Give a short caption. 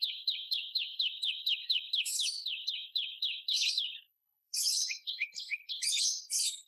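Prenjak lumut singing.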